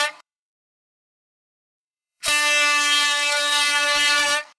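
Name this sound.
air horn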